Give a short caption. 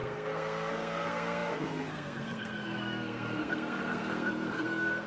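Race car engine at racing speed from inside the cockpit.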